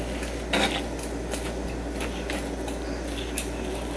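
Kitchen knife cutting through an omelette and tapping on a plastic cutting board: a few faint, scattered taps, one a little louder about three-quarters of a second in.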